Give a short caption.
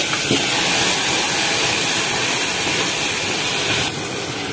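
Freshly washed, still-wet mutton pieces hitting hot oil in an aluminium pressure cooker, sizzling with a loud hiss as they are stirred with a ladle.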